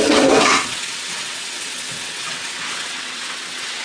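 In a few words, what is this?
frying pan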